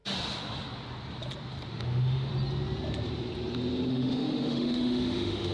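Street traffic: car engines running, with a low rumbling hum that swells twice and a thin steady high tone over it. The sound cuts in suddenly just after the start.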